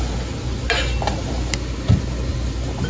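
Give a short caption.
Plastic rice paddle fluffing cooked rice in an Aroma rice cooker's inner pot: soft stirring with scattered light clicks and taps as the paddle knocks the pot, over a steady low hum.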